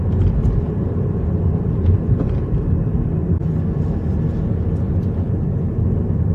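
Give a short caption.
Car cabin noise while driving: the steady low rumble of the engine and tyres on the road heard from inside the car, with a few light clicks scattered through it.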